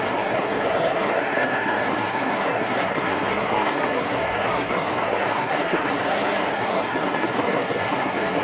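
Steady engine and rotor noise inside a helicopter's cabin in flight, with a faint high steady tone running through it.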